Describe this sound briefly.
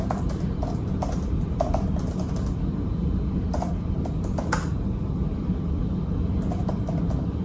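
Typing on a keyboard: irregular runs of light key clicks, with short pauses between them, over a steady low background rumble.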